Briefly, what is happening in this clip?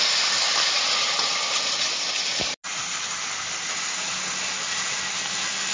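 Märklin H0 model trains running on the track.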